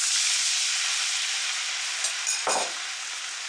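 Soy-based sauce poured into a hot oiled wok over fried garlic and ginger, hissing and sizzling loudly on contact, the sizzle slowly dying down as the liquid cools the pan. A short knock about two and a half seconds in.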